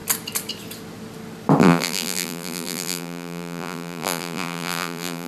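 A few quick squirts of a small pump spray bottle of screen-protector solution. A single loud knock comes about one and a half seconds in, followed by light scratchy rustling and handling sounds.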